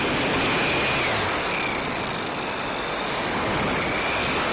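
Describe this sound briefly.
Onboard sound of a Hobbyzone Super Cub RC plane in flight: the electric motor's high whine under loud, rushing airflow noise.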